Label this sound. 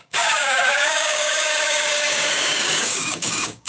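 drill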